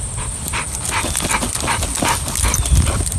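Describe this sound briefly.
A dog digging a hole in the grass with its nose down in it.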